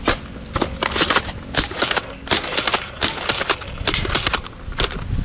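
Nerf Ranger pump-action dart blaster being pumped and fired at targets: an irregular string of a dozen or more sharp plastic clicks and snaps over a steady low rumble.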